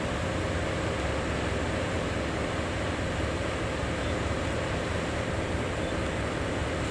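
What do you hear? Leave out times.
DE10 diesel-hydraulic locomotive's V12 diesel engine idling, a steady drone with a deep rumble and a constant mid-pitched hum.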